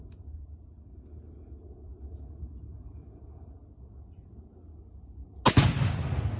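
A tannerite charge in a beaver dam set off by a rifle shot about five seconds in: one sharp blast with a rumbling tail that fades over a second or so.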